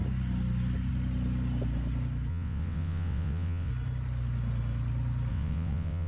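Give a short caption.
Heavy diesel earthmoving machinery running.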